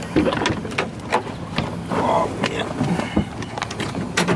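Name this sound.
car engine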